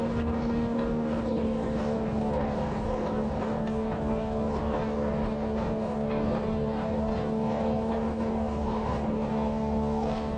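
Boat's outboard motor running at a steady cruising speed, a loud, even drone with a low hum, as a small boat moves across calm water. The sound fades out near the end.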